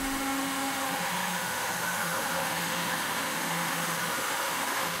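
Router motor mounted in a PantoRouter joinery machine, running steadily under a wide hiss while it is guided through a test cut in a wooden workpiece.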